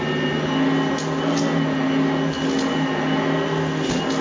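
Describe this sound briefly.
Oreck upright vacuum cleaner running steadily with a high whine as it is pushed back and forth over a rug. It crackles and rattles in bursts as it sucks up crunchy debris.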